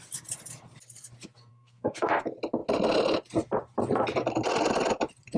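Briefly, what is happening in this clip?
Short, irregular scraping strokes of a steel scraper blade shaving black enamel paint off the edges of a cast-iron part, along with a cloth rubbing over the metal.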